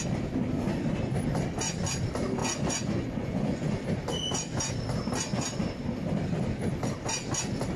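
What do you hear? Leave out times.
SBB electric passenger train rolling over the pointwork of a station approach, its wheels clacking in repeated groups over rail joints and switches above a steady rumble.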